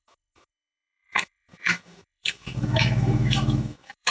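Mouth sounds of someone eating fried chicken legs by hand: two sharp wet smacks, then a few small clicks and about a second of steady low chewing sound near the end.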